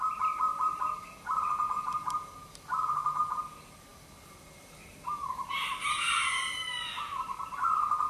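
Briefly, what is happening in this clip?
Caged zebra dove (perkutut) singing.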